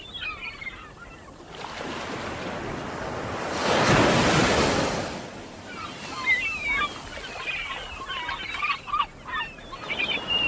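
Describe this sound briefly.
Sea waves washing on a rocky shore.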